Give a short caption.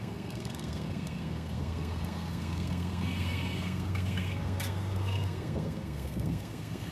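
Road traffic with a motor vehicle engine running close by.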